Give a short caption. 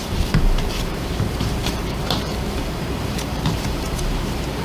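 Hands working a soft dough on a wooden board, dividing and rolling it into balls: scattered soft knocks and slaps of dough and hands against the board, over a steady low hum.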